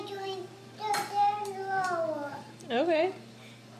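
A toddler's high voice making drawn-out sounds without clear words, one sliding downward about two seconds in, then a wobbling, warbling call near three seconds. A single sharp click comes about a second in.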